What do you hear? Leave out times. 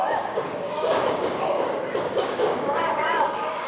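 A pro wrestling match in a large, echoing hall.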